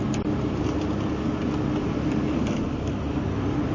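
Heavy tow truck's diesel engine running steadily, powering the hydraulics as the winch lowers a suspended car, with a few faint clicks.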